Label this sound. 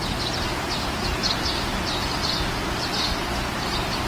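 birds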